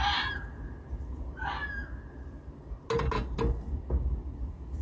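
Two short, distant cries, then four sharp bangs in quick succession a little after three seconds in, the loudest sounds here. The noise comes from someone unseen nearby messing about.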